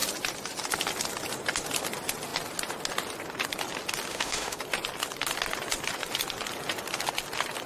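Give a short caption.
Wood fire burning in a fireplace, crackling with irregular sharp pops and snaps over a soft steady hiss.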